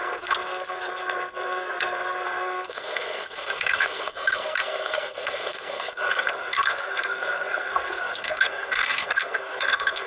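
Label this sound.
angle grinder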